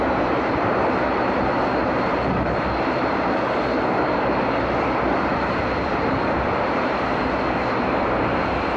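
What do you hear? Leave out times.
Bombardier twin-turboprop airliner's engines running on the apron: a steady loud rush with a high whine.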